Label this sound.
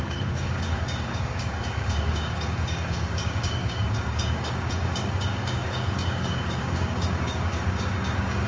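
crossing bell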